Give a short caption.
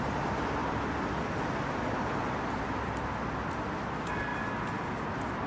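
Steady traffic noise from a busy road.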